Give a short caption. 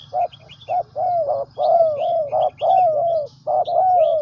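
Spotted dove cooing.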